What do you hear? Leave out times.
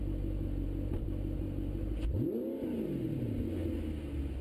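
Audi R8 engine through a Kreissieg aftermarket exhaust while driving.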